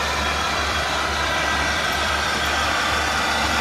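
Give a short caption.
HO scale model Amtrak passenger train running steadily along the track, led by a diesel locomotive, with a continuous mechanical running sound.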